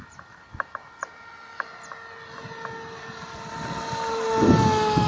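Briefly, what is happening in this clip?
Electric motor and propeller of a Dynam Hawksky V2 RC plane whining as it flies past.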